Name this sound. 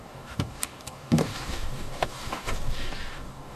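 fish handling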